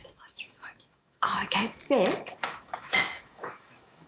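Indistinct murmured speech picked up by a courtroom microphone, starting about one and a half seconds in, after a few faint clicks and rustles.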